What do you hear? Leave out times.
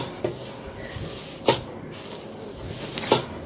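Dough being kneaded by hand on a wooden tabletop: four short, soft thumps as it is pressed and turned.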